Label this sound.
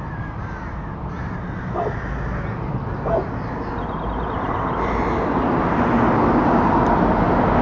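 truck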